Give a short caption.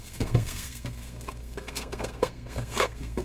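Rustling and crinkling as a Panini Prizm WWE trading card pack wrapper is torn open and the cards are handled, with scattered light clicks and taps.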